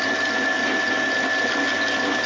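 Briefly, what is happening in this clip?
Pillar drill running with a steady whine while a 5 mm bit drills holes in an aluminium plate.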